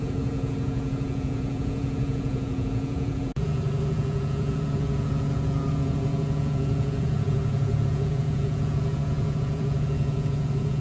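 Case IH 8230 combine running steadily while cutting soybeans: a continuous engine and machine hum. It drops out briefly about three and a half seconds in, and the hum then goes on at a different pitch.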